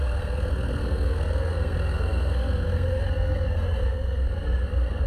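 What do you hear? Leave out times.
A racing kart's engine running continuously at speed, heard onboard with a heavy low rumble of wind and vibration on the microphone.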